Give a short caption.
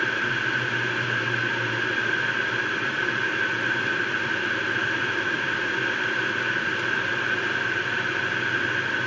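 Cockpit noise of a Learjet 35A in flight: a steady rush of airflow and its Garrett TFE731 turbofan engines, with a constant high whine over it.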